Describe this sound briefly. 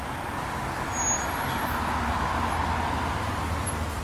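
City street traffic.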